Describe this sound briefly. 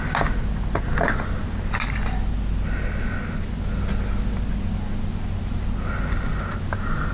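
Scattered light clicks and taps of small craft supplies being handled on a desk.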